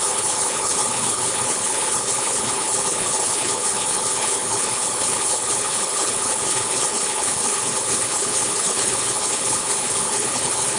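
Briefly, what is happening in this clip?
Sanford surface grinder running with its freshly balanced wheel passing over a steel planer gauge on the magnetic chuck.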